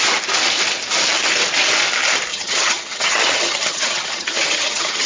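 Packaging crinkling and rustling in the hands as the next item from a subscription box is unwrapped: a run of irregular crackles.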